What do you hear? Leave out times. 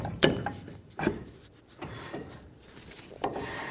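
Drilled and slotted rear brake rotor being fitted over the wheel studs onto a Ford F-150 axle hub and turned by hand. A few sharp metal knocks come first.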